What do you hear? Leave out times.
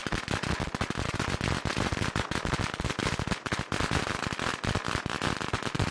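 A Dominator USA T736 8,000-count firecracker roll going off, its bangs coming so fast that they merge into one loud, unbroken crackle with no pauses.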